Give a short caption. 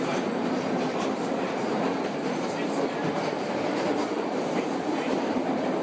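Vintage R1–R9 'Arnine' subway car under way, heard from inside the car: a loud, steady running noise of steel wheels on the rails that does not let up.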